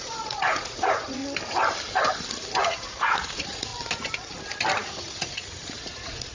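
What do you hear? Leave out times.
Pork belly skewers and chicken drumsticks sizzling on a charcoal barbecue grill, with scattered sharp pops and crackles. Faint voices come through in the background.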